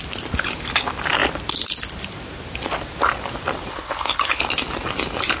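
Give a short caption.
A person chewing a mouthful of jjajangmyeon noodles close to the microphone: soft, wet mouth smacks with occasional sharp clicks.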